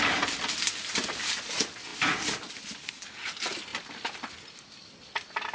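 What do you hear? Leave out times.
Goats feeding on fern fronds and leaves: steady rustling and crunching of foliage with scattered clicks and knocks.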